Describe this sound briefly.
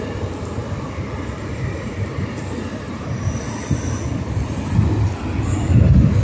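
Ocean surf washing steadily onto a rocky beach as a low rumble.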